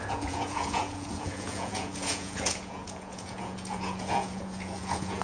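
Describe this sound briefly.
A dog whimpering and panting as it plays with a young deer, over a steady low hum.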